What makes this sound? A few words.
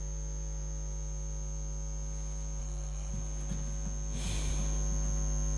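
mains hum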